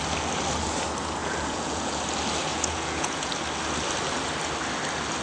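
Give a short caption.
Fast-flowing river riffle rushing steadily over rocks, with a low rumble underneath.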